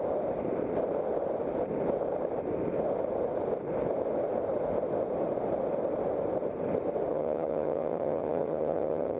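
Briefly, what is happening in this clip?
Steady, muffled rush of airflow mixed with the electric motor and propeller of a Raptor 1600 FPV model airplane in flight, heard from on board.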